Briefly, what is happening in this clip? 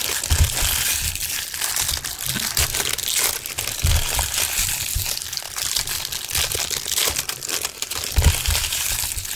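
Foil trading-card pack wrappers being torn open and crumpled by hand, a continuous irregular crinkling with many sharp crackles.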